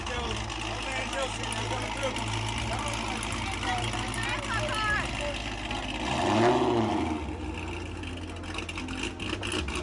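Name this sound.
car engine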